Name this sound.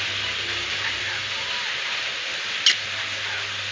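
budgerigar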